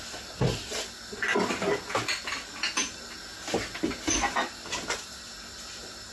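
Kitchen wall cupboard door opened, then a run of knocks and clinks as seasoning jars and containers are taken out and handled.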